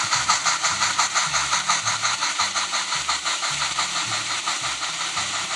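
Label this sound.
model train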